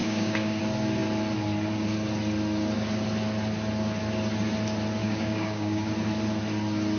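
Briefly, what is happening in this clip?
A steady low machine hum, one unchanging droning pitch with overtones, running without a break.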